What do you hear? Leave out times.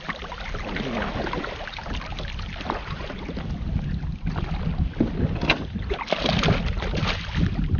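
Water splashing and sloshing against a fishing kayak.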